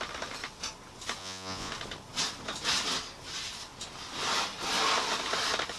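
Clicks, knocks and scraping of a black perforated-steel Coleman folding camp table being handled as its side panel is swung out, with two longer rushing scrapes, one about halfway through and one near the end.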